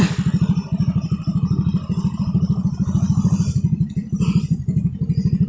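Honda Supra's single-cylinder four-stroke engine idling steadily with an even, rapid putter.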